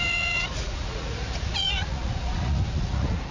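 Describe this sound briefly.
Calico cat meowing repeatedly, about six drawn-out meows.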